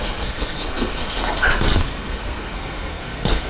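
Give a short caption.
A house pet making a run of quick clicks.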